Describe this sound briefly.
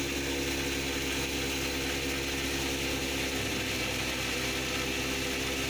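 Belt-driven wheat thresher running steadily with its drive, a constant mechanical drone whose pitch sags slightly now and then.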